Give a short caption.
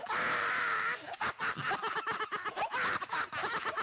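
Men screaming and shouting in a scuffle.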